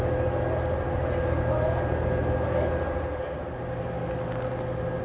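Ferry engines running with a steady low drone and a constant higher hum.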